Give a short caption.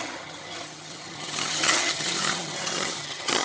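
450cc four-stroke motocross bikes revving up and down as they ride the track, engine note rising and falling over and over.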